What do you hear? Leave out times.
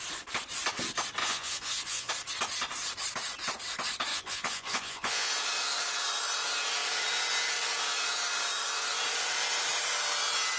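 Quick, repeated rubbing strokes on a wooden axe handle.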